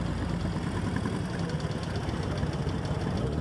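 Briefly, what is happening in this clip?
Vintage three-wheeled cyclecar's exposed front-mounted V-twin engine running steadily at low revs as it creeps along, with a fast, even, lumpy beat.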